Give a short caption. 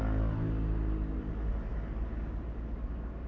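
Car driving, heard from inside the cabin: a steady low engine and road rumble.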